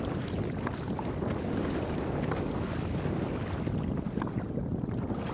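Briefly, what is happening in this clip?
Wind buffeting the microphone on a sea kayak's deck in choppy water, over the steady wash of waves against the hull, with frequent short splashes from the paddles and the chop.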